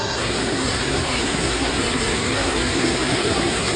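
Waterfall rushing steadily as water pours over rock close by, a continuous hiss of falling water that gets fuller about half a second in.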